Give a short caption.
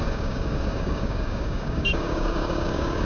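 Motorcycle running steadily at highway speed, its engine note under heavy wind rush on the microphone.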